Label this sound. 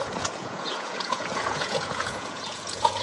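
water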